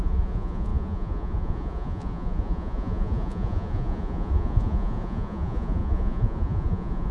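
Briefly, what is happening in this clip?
Steady low road rumble of a car cruising at speed on a dual carriageway, tyre and engine noise heard from inside the car, with a few faint ticks scattered through it.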